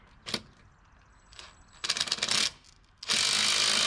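Cordless impact wrench tightening wheel lug nuts, run a little on each nut so their conical seats center: a short rattling burst a little after two seconds, then a longer, louder burst from just past three seconds. A sharp metallic click about half a second in.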